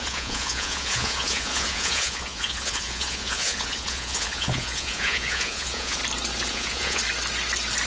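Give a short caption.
Wet ears of shucked corn being handled and scrubbed with a desilking brush in a kitchen sink: water splashing and dripping under a steady wet hiss, with scattered sharp knocks as cobs bump against each other and the sink.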